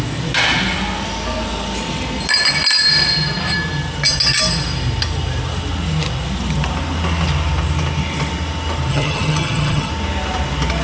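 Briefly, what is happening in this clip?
Steel cylinder parts clinking together in two short clusters with a brief metallic ring, as the gland and piston are fitted onto the chrome rod.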